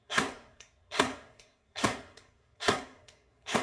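Snow Wolf airsoft Barrett .50 cal electric rifle firing semi-auto: five single shots a little under a second apart, each gearbox cycle a sharp crack followed by a fainter click.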